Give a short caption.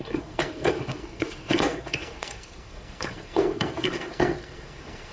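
Cordless drill driving screws into a plastic speaker cabinet.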